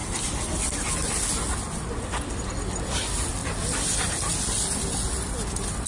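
Dogs panting and scuffling through a pile of straw, the straw rustling, with a couple of faint whines. A single sharp click comes near the end.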